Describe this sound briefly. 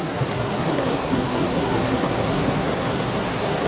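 A loud, steady rushing noise with no distinct events.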